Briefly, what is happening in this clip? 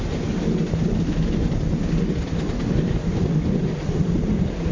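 Live steam model locomotive running along the track: a steady loud rushing of steam exhaust and wheels rumbling on the rails.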